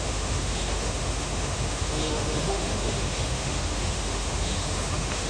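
Steady outdoor background noise with a low rumble, and a few faint short bird chirps.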